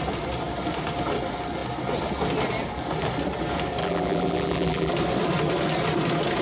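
Drum-style chicken plucker running: its motor spins the rubber-fingered plate so the birds tumble and knock against the fingers and the steel drum, pulling out their feathers, while a hose sprays water into the drum. The clatter starts abruptly and cuts off suddenly near the end.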